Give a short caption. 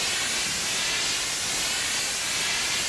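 Fireworks on a pyrotechnic castillo tower burning with a loud, steady hiss that wavers in pitch.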